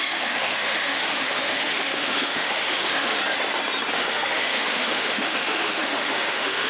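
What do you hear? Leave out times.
Steel wheels of a long string of covered grain hopper cars rolling past on the rails, a steady clatter and rumble. At times a faint high wheel squeal sounds over it.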